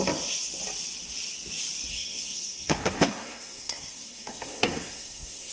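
Sliced onions and bell peppers sizzling in oil in a nonstick frying pan, stirred with a wooden spatula. Three sharp knocks come close together about two and a half seconds in, and a few single knocks follow.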